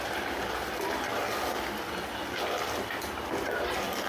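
Wooden spatula stirring thick pumpkin-and-cowpea curry in an open pressure cooker: irregular scrapes and soft knocks against the pot, over a low steady hum.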